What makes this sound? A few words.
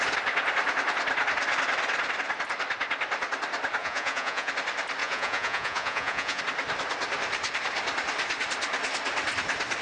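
steam locomotive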